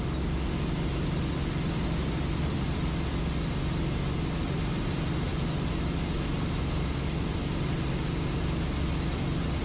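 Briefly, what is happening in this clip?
Helicopter in flight: the steady, unchanging drone of its engine and rotor.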